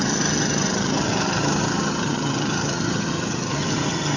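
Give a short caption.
Small petrol engine of a walk-behind rotary lawn mower running steadily, a low even hum.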